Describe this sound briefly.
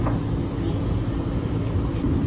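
Steady low hum of a repair-shop bay with scattered short knocks and clanks.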